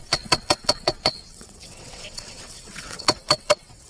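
Quick run of sharp metallic taps, about five a second with a high ringing note, then three more taps a couple of seconds later.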